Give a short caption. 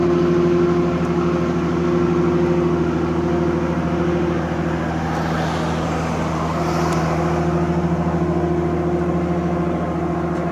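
Steady low engine drone with a constant hum that wavers and drops out in places.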